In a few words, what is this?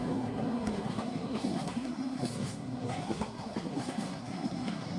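freight train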